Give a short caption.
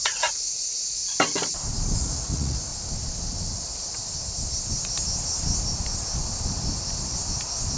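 Steady high-pitched chorus of insects.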